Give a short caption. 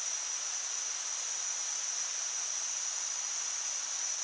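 Meat sizzling on a stone heated over an open wood fire.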